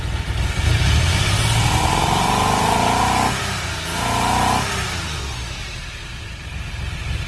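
DeLorean DMC-12's PRV V6 engine revved up from idle twice, a longer rev held for a couple of seconds and then a shorter blip, before dropping back to a steady idle. The owner says it breaks up a little as it revs and almost sounds like it's missing on one plug.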